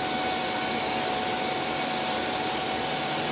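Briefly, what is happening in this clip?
Benchtop table saw running at speed with a steady whine, ripping a thin maple strip off a board.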